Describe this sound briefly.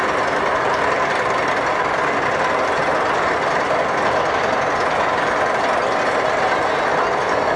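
Roller coaster running: a steady mechanical rattle and rumble from the train and track that holds at one level throughout.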